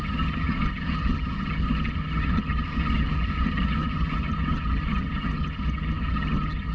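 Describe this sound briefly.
A motor running steadily at an unchanging speed with no revving, mixed with wind noise on the microphone.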